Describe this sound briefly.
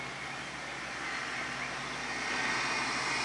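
Small airplane flying overhead.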